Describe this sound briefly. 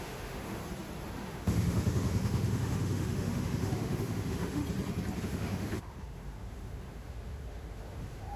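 A vehicle's engine running as it drives through floodwater, with water rushing and sloshing along its side.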